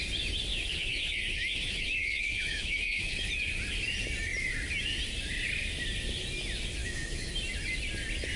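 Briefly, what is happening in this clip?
Many small songbirds singing at once, a dense overlapping chorus of quick high chirps and trills, over a steady low background noise.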